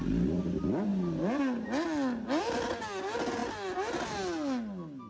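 BMW 1000cc sportbike's inline-four engine revved on the stand: it idles, then gets about six quick throttle blips, the pitch rising and dropping roughly twice a second, before it falls back to idle near the end.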